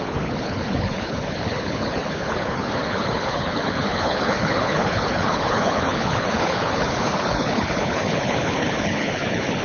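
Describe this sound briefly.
Muddy floodwater rushing over rocks in a swollen stream, a steady noise of fast-flowing water.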